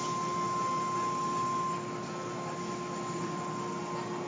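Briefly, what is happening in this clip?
Automatic tunnel car wash heard from inside the car: water and foam spraying and running over the car while the wash machinery runs with a steady hum and a high whine.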